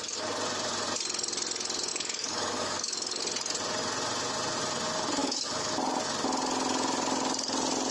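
Small electric air compressor with a single finned pump cylinder, running steadily: a constant motor hum under a rapid mechanical rattle from the pump.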